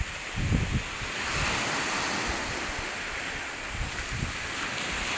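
Small waves breaking and washing up a pebbly beach in a steady rush that swells about a second in. Wind buffets the microphone with a few low thumps, the strongest about half a second in.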